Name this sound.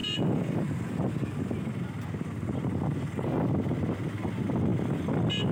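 road traffic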